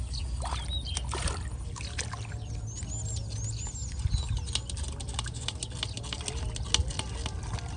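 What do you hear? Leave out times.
Hands sloshing and splashing through shallow muddy water in a flooded rice field while feeling for fish, with trickling water and many small sharp splashes.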